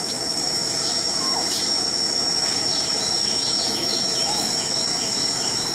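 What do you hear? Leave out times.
Outdoor insect chorus: a steady high-pitched drone.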